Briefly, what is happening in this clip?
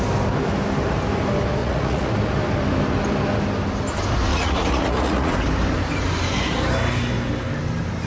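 Road traffic with a steady low engine rumble.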